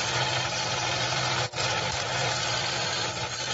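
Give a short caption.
Scroll saw running steadily, its reciprocating blade cutting through thin wood, with a steady low motor hum under the cutting noise.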